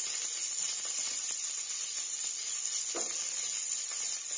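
Chopped onions sizzling in hot oil in an aluminium pot: a steady high hiss.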